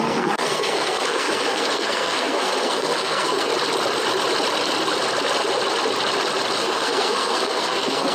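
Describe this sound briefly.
Water in a small ditch stream flowing steadily, an even rushing trickle.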